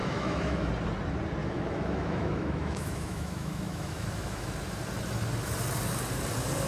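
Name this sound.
background noise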